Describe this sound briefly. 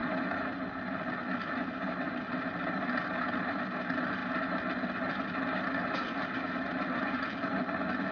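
Steady rush of wind and tyre rumble from a downhill kart running at speed on asphalt.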